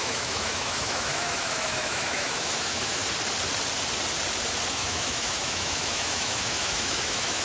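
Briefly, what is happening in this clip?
Steady, even rushing of water.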